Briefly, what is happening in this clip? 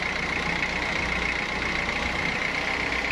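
Stationary diesel engine running a sawmill band saw: steady engine clatter under a high whine that drifts slightly in pitch.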